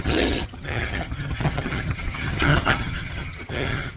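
Evil Wreckoning LB mountain bike descending a dirt forest trail: tyres rolling over dirt and leaf litter with irregular knocks and rattles from the bike, over a low rumble of wind on the microphone.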